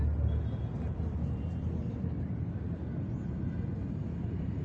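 Steady low rumble of city traffic, with a few faint, short high chirps over it.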